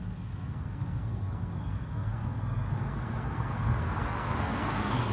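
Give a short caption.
Car engines rumbling at low speed as cars drive past one after another. The sound grows steadily louder.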